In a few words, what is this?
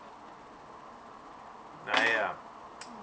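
human voice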